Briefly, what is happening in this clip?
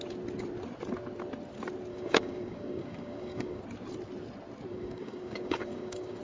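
Sporadic light clicks and taps of thin laser-cut plywood case pieces being handled and fitted together.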